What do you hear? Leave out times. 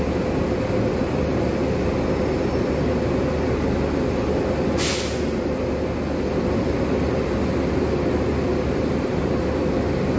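Steady running hum of a WAP-7 electric locomotive close by.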